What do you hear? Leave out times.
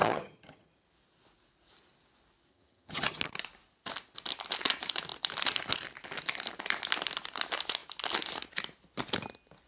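Scattered single clicks and knocks of small parts and tools handled on a wooden table.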